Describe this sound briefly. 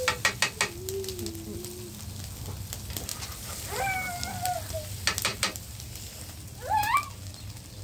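Food sizzling steadily as it fries in a pan, with three short runs of quick clinks, like a utensil against the pan.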